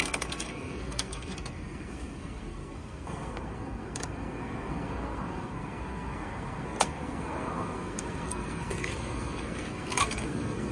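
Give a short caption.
Coins clinking as they are pushed one by one into a vending machine's coin slot and drop through the coin mechanism: a scattered run of short, sharp metallic clicks and clatters.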